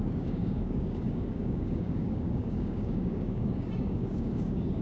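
Steady airliner cabin noise in flight: the even low roar of the jet engines and rushing air.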